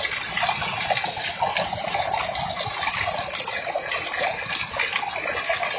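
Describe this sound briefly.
Heavy rain pouring onto a paved street, a dense steady hiss, heard through a security camera's microphone.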